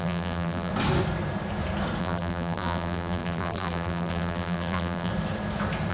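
Kitchen room sound: a steady low hum with a few short knocks and clatters of things being set down or handled, the loudest about half a second in and two smaller ones a couple of seconds later.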